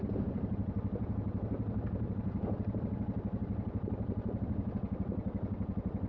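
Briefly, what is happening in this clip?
ATV engine running steadily at low revs as the machine creeps down a steep slope.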